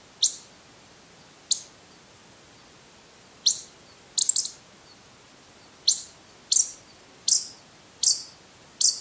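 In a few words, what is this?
pika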